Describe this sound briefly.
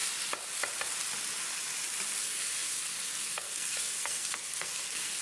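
Java rice frying in a hot pan with a steady sizzle, and a utensil clicking against the pan now and then as it is stirred.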